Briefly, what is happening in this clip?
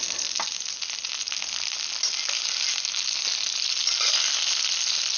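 Salmon fillets sizzling in hot olive oil in a frying pan.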